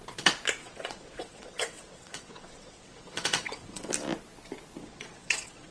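Close-miked mouth sounds of a person eating lo mein noodles: wet chewing and lip smacks in short clusters of clicks, with quiet gaps between.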